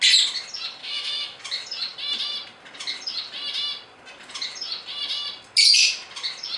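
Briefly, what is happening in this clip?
Masked lovebirds chattering.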